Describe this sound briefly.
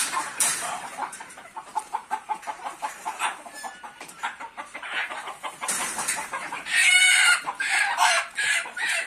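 Domestic chickens clucking and squawking in quick, repeated calls while they are handled in plastic crates.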